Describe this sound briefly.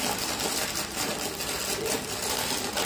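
Crinkly plastic snack packet rustling and crackling as it is handled and cut open with scissors.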